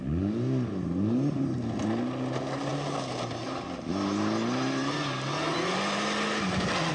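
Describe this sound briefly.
Rally cars at full throttle on a gravel special stage, passing one after another: engines revving hard and dropping with each gear change and lift-off.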